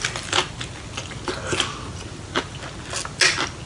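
Close-miked chewing of a mouthful of taco: small crunches and wet mouth clicks, the loudest crunch about three seconds in.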